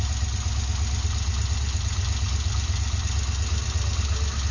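Idling 5.7 L LS6 aluminum-block V8 with adjustable shaft-mount rockers, running steadily with a lot of mechanical clatter, which the owner takes for excess valvetrain noise.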